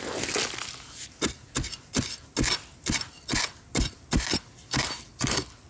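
A hand scraping loose soil, then a metal digging blade chopping into dry, sandy soil again and again, about two strikes a second. This is digging down along a wild yam root.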